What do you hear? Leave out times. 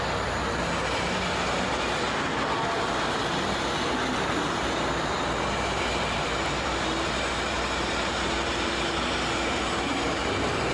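Steady mechanical running noise of a CNC oscillating-knife cutting machine, even throughout with no separate knocks or strokes.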